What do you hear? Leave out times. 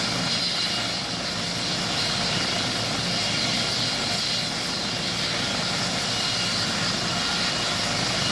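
Eurocopter EC135 air-ambulance helicopter running on the ground before lift-off: a steady turbine whine over the rush of the turning rotors.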